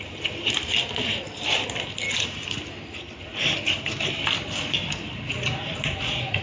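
Slime being kneaded, squeezed and stretched by hand: soft, sticky squishes with many small, irregular pops and clicks as it pulls apart and off the fingers and countertop.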